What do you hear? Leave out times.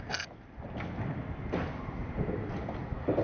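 Water splashing and lapping around a hand dipped into the lake beside a small boat.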